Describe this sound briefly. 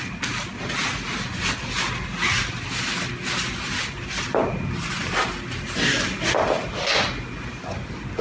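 Irregular clinks and knocks of hollow metal tubes and fittings of a bed-rail frame being handled and fitted together, some in quick clusters, with rustling of its mesh fabric cover.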